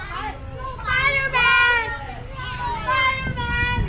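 Children's high-pitched voices shouting and calling out, loudest a little under two seconds in, over a steady low rumble.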